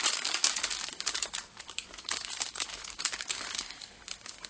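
Plastic candy packaging crinkling as it is handled: a fairly faint, dense run of crackles.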